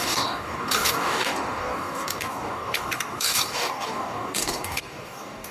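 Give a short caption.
Light clinks and knocks of a metal spatula against a metal cooking pot, a dozen or so scattered taps, as the pot of layered bread is handled.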